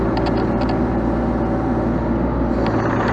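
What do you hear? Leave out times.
Sunward mini excavator's engine running under hydraulic load as the boom reaches out and the bucket is lowered to the ground.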